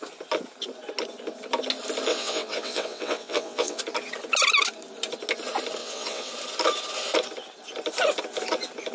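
Wooden chopsticks and a slotted spatula scraping and tapping against a nonstick frying pan while dry shredded pork floss is tossed and roasted: a quick, uneven run of light clicks and scrapes. A brief high squeak comes about halfway through and is the loudest moment.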